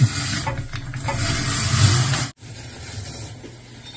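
Paper towel rubbing and rustling as it wipes a stand mixer, a rough hiss with a few clicks that grows louder, cut off suddenly about two and a half seconds in, leaving a quieter low hum.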